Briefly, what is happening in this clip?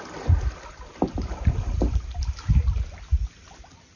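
Lake water lapping and slapping.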